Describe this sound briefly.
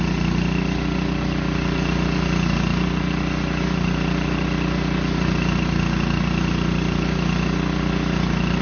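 Small gasoline engine of a portable bandsaw sawmill running at a steady speed.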